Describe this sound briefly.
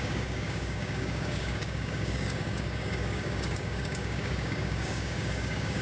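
Backhoe loader's diesel engine idling steadily close by, with an even low pulsing.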